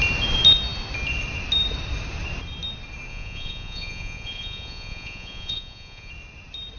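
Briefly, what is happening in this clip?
Wind chimes ringing.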